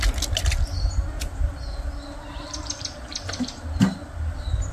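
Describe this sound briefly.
Scattered clicks and knocks of a cup scooping water and tapping a plastic jerrycan.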